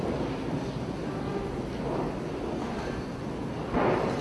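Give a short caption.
Steady low rumble and rustle of a church's room noise.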